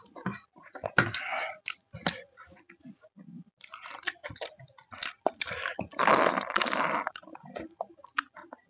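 Close-miked chewing and biting of chow mein and spicy cucumber, with many short sharp clicks and crunches. A longer, louder stretch of eating noise comes about five and a half seconds in.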